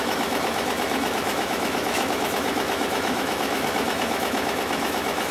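Stuart Models triple expansion model steam engine running steadily on steam, with a fast, even beat.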